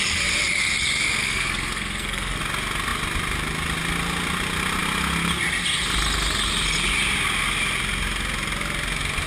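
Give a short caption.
Go-kart engine running under throttle, its pitch rising and falling through the corners, heard from onboard the kart.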